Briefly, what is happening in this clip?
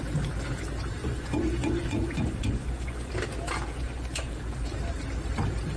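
Battered eggplant strips deep-frying in a pot of hot oil: a steady sizzle with scattered sharp pops and crackles.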